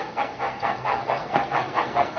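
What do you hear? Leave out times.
Recorded steam-locomotive exhaust from a Wheeltappers DCC sound decoder in a Hornby 'Princess Elizabeth' model, played through its small megabass speaker.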